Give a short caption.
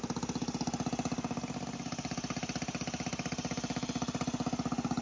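A small petrol engine running steadily at an even speed close by, its firing pulses plain.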